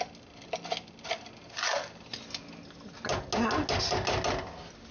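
A metal measuring spoon clicking and clinking against a metal cooking pot as powder is spooned in. There is one sharp knock about two seconds in and a quick run of taps and knocks near the end.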